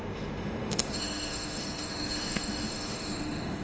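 Small altar bells struck sharply about a second in, ringing with several high tones that fade slowly, with a lighter second stroke partway through.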